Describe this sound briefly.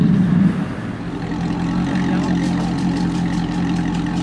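Mazzanti Evantra's V8 engine running.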